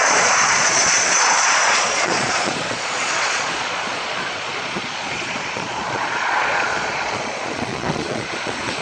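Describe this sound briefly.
Czech Airlines Airbus A319's twin jet engines on landing approach: a steady engine noise with a thin falling whine.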